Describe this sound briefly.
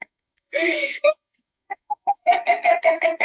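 Deliberate laughter-yoga laughter.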